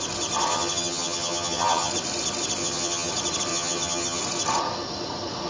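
Sound system of an MTH HO-scale K4 Pacific (4-6-2) steam locomotive model playing its idle sounds through the model's small speaker: a steady steam hiss with a fast fine ticking and a few short puffs. Near the end the first loud, evenly spaced chuffs begin.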